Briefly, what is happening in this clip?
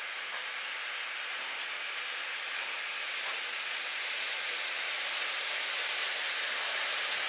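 Class 01 steam locomotive venting steam at its cylinders, a loud continuous hiss typical of open cylinder drain cocks.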